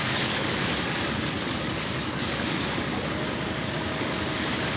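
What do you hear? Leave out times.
Dump truck running with its bed tipped up while gravel slides out the back.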